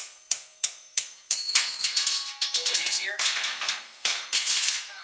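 Hammer blows on a steel drift rod of a steering stem bearing race removal tool, about three sharp metallic strikes a second, driving a bearing race out of a motorcycle's steering head. The strikes stop after about a second and a half and give way to metallic clattering and ringing.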